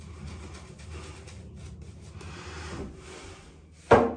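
Shaving brush swirling lather onto the neck: a soft, brushy rubbing. About three and a half seconds in there is a single sharp knock.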